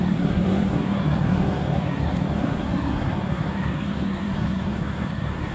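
A steady, low motor-like drone with a rapid low pulsing, slowly fading.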